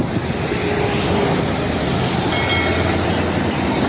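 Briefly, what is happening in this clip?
Fuel tanker semi-trailer truck driving past on a road: a steady rumble of engine and tyre noise that starts abruptly and holds at an even level.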